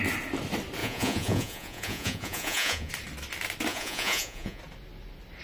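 Cardboard and packaging rustling and crinkling as a boxed airgun is pulled out of a shipping carton, with a couple of light knocks against the box about one and a half and three seconds in.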